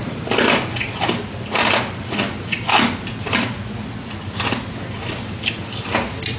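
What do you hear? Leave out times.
A person chewing crisp salt-pickled small white eggplant (cà pháo).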